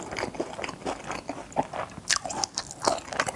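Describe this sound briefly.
Close-miked eating of a crispy fried chicken burger.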